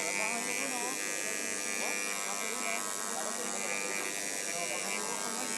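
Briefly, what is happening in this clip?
Handheld electric engraving pen buzzing steadily as it cuts into acrylic, with its pitch holding level and a brighter edge that comes and goes as the tip works the plastic. Crowd chatter runs underneath.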